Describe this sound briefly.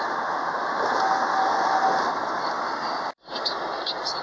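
Steady road and engine noise inside a moving car's cabin.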